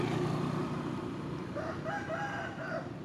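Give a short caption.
A vehicle passes on the road.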